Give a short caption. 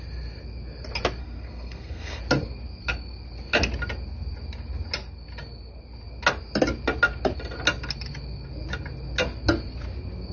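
Irregular sharp clicks and taps of metal brake-line fittings and the ABS hydraulic unit being handled by gloved hands, about a dozen scattered clicks. A faint steady high-pitched tone runs behind them.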